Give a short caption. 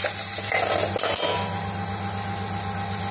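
Tomatoes and garlic frying in oil in a stainless steel saucepan, a steady sizzle.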